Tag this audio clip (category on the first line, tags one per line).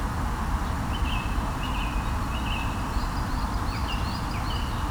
Soundscapes > Nature
alice-holt-forest
nature